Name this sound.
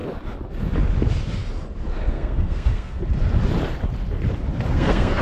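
skis on snow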